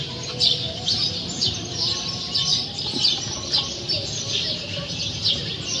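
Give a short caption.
Many small birds chirping rapidly and continuously, faint, with no break.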